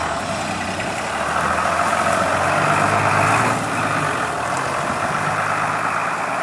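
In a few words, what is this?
tractor engine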